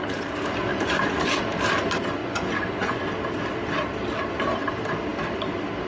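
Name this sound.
spatula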